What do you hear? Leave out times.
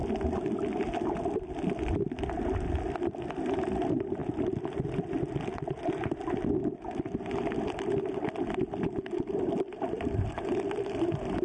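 Underwater sound picked up by an action camera in its waterproof housing while swimming over a coral reef: a steady, muffled water rush with dense faint crackling throughout.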